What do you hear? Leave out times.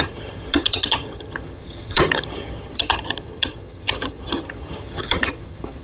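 Irregular metal clicks of a wrench fitting and turning on the threaded nut of a homemade clutch spring compressor, some in quick little clusters, as the Sportster's clutch diaphragm spring is cranked down.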